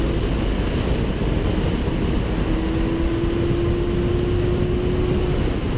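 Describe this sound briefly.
Sport motorcycle ridden hard at high revs, its engine note buried in heavy wind rush on the camera.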